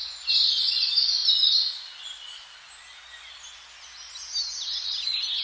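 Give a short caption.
Birds singing.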